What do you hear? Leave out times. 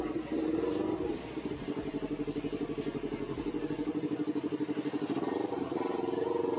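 Kawasaki Ninja 250 parallel-twin running through an aftermarket racing exhaust, idling and being blipped.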